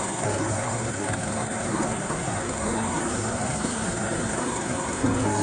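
Small stationary engine powering a rice thresher, running steadily while rice stalks are fed by hand into the spinning threshing drum.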